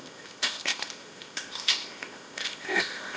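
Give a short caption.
Fingers peeling the lid off a small plastic dipping-sauce cup and handling the packaging, close to the microphone: a string of sharp clicks and crinkles, with a few short mouth or throat sounds among them.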